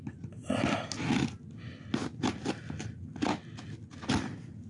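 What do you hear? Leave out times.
Scissors cutting into a cardboard box: irregular sharp snips and short scrapes.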